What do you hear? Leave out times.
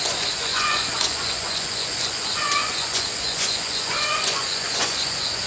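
Steady high-pitched insect drone.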